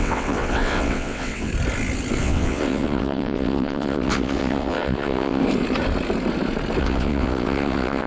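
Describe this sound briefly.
Mountain bike riding down a rough, rocky trail.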